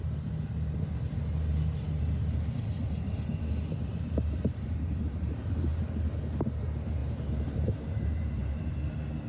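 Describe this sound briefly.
Double-stack intermodal freight train rolling past close by: a steady rumble of steel wheels on the rails.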